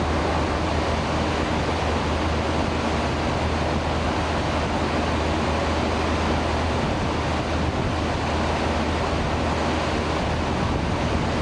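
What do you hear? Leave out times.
Steady low engine drone of a ship under way, with wind and rushing water over it; the level holds even throughout.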